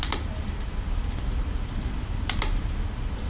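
Two computer mouse clicks, about two seconds apart, each a quick double tick of the button pressing and releasing, over a faint low hum.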